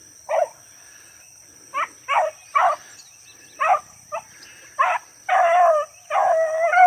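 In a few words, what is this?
dog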